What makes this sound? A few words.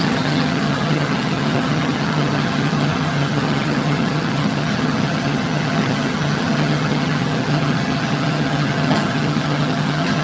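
machine hum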